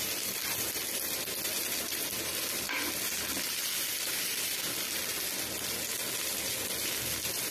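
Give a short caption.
Tandoori chicken drumsticks sizzling steadily in a hot grill pan.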